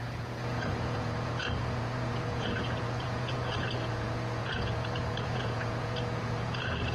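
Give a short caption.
Scattered light clicks and knocks of metal tool parts being handled as a manual mini tire changer is put back together on a wheel rim: a cone fitted onto the threaded centre shaft and the mount bar set in place. A steady low hum runs underneath.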